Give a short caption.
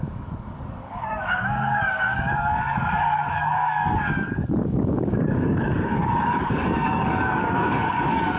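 Chevrolet Camaro SS drifting.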